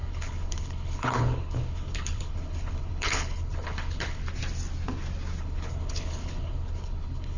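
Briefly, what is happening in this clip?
Paper-craft handling at a work table: a few sharp taps of small objects set down.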